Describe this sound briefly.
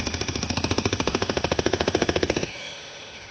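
Bosch Brute Turbo electric breaker hammer pounding concrete in several long runs, stopping briefly between them.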